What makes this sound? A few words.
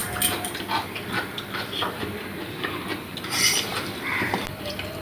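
spoon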